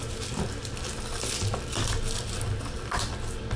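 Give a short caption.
Plastic shrink wrap being crinkled and torn off a sealed trading-card box, with irregular clicks and taps as the cardboard box is handled.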